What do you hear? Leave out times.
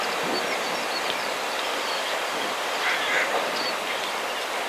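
Scattered faint bird chirps and calls over a steady low hiss.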